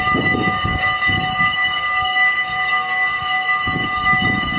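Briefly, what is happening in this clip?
Dutch level-crossing warning bells ringing without a break, a steady ringing at several pitches that starts suddenly as the crossing activates. They warn of an approaching tram. Irregular low rumbles come and go underneath.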